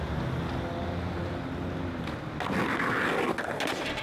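Skateboard wheels rolling steadily on pavement, then about two and a half seconds in a louder gritty scraping with several sharp clacks of the board.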